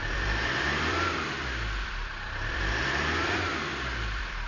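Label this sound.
diesel engine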